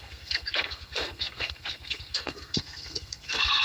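A goat bleats once, a short call of about half a second near the end, among a few scattered light knocks and clicks.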